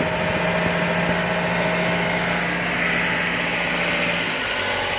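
Mahindra Major turbo-diesel jeep engine idling steadily, heard at the exhaust tailpipe.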